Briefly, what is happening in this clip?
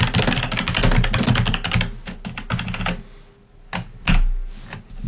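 Typing on a computer keyboard.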